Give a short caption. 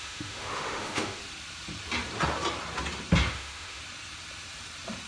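Vegetables and collard greens steadily sizzling in a non-stick frying pan, steaming in a little added water to soften the greens.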